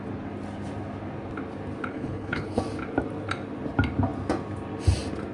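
Rolling pin working dough on a stone rolling board, with irregular light knocks and clicks, about one or two a second, starting about one and a half seconds in and including one short scrape near the end. A steady faint hum sits underneath.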